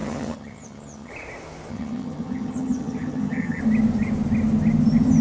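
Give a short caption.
Outdoor ambience that fades in from silence, with birds chirping in short repeated calls over background noise.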